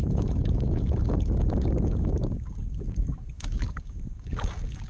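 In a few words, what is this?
water splashing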